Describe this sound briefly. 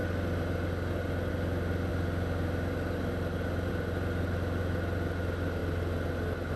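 Single-engine light propeller plane's engine and propeller droning steadily in flight, heard from inside the cockpit as a deep, even hum.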